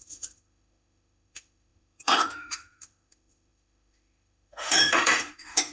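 Kitchenware clinking against a pan as chopped ham is tipped into the salad mix. One clink with a short ring comes about two seconds in, then a quick cluster of clinks near the end and one more just after.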